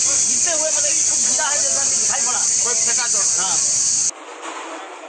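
A loud, steady high-pitched hiss with people talking under it, cutting off suddenly about four seconds in; after that only quieter voices.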